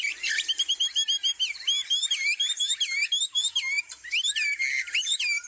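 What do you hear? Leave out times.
Many aviary songbirds calling and singing at once: a dense, unbroken chorus of overlapping chirps, trills, whistles and squawks.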